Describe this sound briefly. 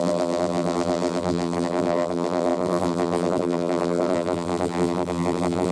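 The coaches of a passenger train rush past on the adjacent line, heard from another moving train, with a dense, rapid clickety-clack of wheels over rail joints.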